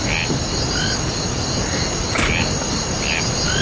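Rural outdoor ambience bed of an audio drama: steady high cricket chirring with short chirps scattered through it, and one sharp click a little over two seconds in.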